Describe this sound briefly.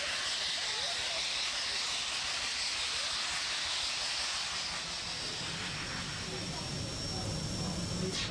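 Rack-railway steam locomotive letting off steam in a loud, steady hiss, with faint voices underneath.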